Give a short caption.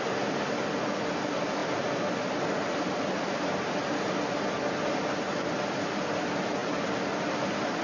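Steady machinery and ventilation noise of a factory hall, an even rushing sound with a low hum underneath.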